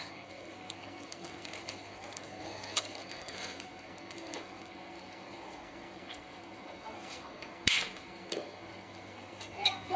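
Scattered clinks and scrapes of tableware as people eat: spoons and dishes knocking lightly, with a few sharper knocks near the middle and toward the end.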